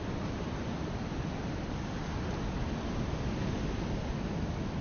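Ocean surf washing onto the beach, a steady wash of water, with wind rumbling on the microphone.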